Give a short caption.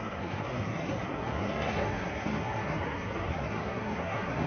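Hino AK8 bus's turbo-diesel engine running under way, heard from inside the cabin, mixed with rain on the windscreen and tyre noise on the wet road.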